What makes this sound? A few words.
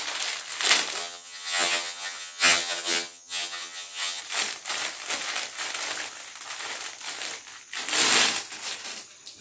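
plastic bag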